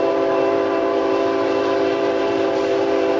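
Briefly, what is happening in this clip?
Union Pacific freight locomotive's multi-note air horn sounding a long blast, a short blast and another long blast as the train approaches.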